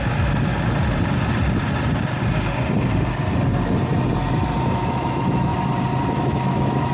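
Motorcycle engine running steadily while riding through city traffic, with wind and road rumble on the microphone. A steady higher tone joins about two-thirds of the way in.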